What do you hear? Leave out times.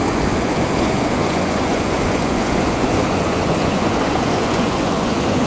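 Flowing river water, a steady rushing wash of noise.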